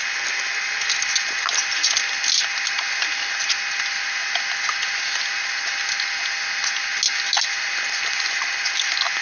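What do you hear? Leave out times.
Light clicks, taps and knocks of wooden crib bars being handled and fitted into a painted wooden rail, scattered and irregular.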